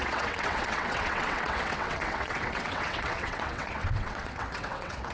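Crowd applauding around a show ring, the clapping slowly fading away, with one brief low thump about three and a half seconds in.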